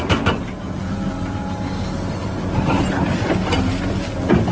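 Tracked excavator working a hydraulic breaker on rock: the machine runs steadily, with quick runs of sharp hammer blows at the start and again near the end.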